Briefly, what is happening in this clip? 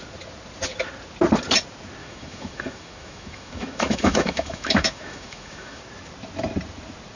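Small hard parts and tools being handled on a workbench.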